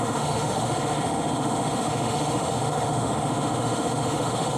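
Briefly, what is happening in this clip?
An engine idling steadily, an even hum that does not change in pitch or level.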